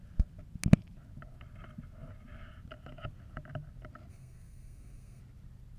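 A .17 HM2 rimfire rifle fires once, a sharp crack about a second in, just after a fainter click. Faint scattered clicks and rustling follow.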